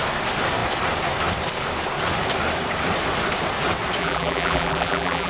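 Grass mat weaving machine running: a steady mechanical clatter with faint repeated knocks.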